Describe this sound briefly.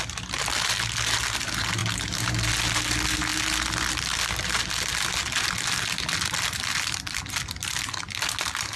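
Small plastic bags of diamond painting drills crinkling and rustling as they are handled and sorted, with many small crackles.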